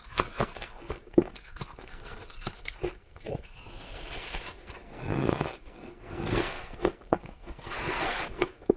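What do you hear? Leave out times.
Close-miked crunching and chewing of mouthfuls of powdery frozen frost ice, a dense run of sharp crunches and crackles from bite after bite.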